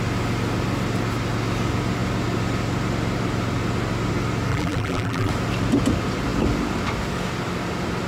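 Steady hum of a vehicle idling, heard from inside the cabin, with two quick clicks and a softer knock about five and a half seconds in.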